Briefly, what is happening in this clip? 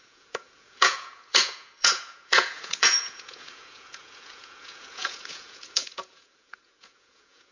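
Hatchet chopping pine poles and branches.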